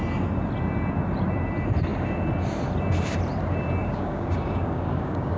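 Steady outdoor background noise with faint, repeated high beeping tones that come and go, and a soft knock about two seconds in.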